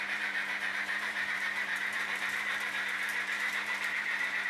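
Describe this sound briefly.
HO scale model trains running on the layout: a steady whirring hiss from their small electric motors and wheels on the rails, with faint fine ticking.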